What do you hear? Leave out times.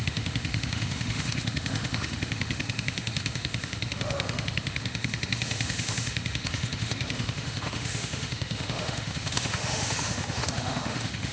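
An engine running steadily at constant speed: a low drone with a fast, even pulse that does not change.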